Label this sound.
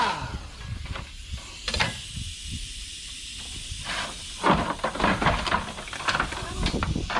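metal panels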